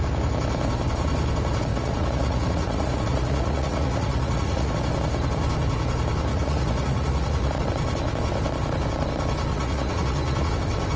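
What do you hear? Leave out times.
Detroit Diesel Series 60 inline six-cylinder diesel of an MCI D4000 coach running steadily, heard from inside the passenger cabin as a low, even engine drone.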